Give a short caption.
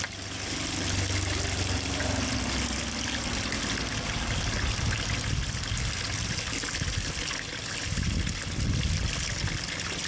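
Thin water jets from a concrete frog fountain's spouts trickling and splashing steadily into the water of its concrete basin, with a low rumble at a few points.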